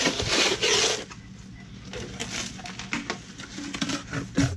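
A compact spare tire being worked free of its plastic carrier and lifted out: a rubbing scrape for about a second and a half, then scattered knocks and clunks of rubber and plastic, the loudest about four and a half seconds in.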